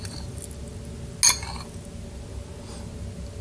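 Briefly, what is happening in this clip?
Close-miked eating sounds: scattered sharp clicks and light taps of a utensil against a container, with chewing between them.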